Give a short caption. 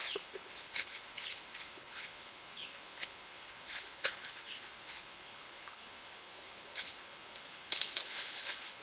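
Dry leaf litter and twigs crackling and snapping as someone walks barefoot and handles dry sticks: scattered crackles throughout.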